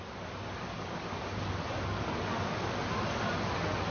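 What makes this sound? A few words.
boat wake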